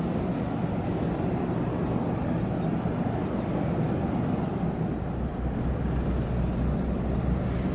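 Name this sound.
engine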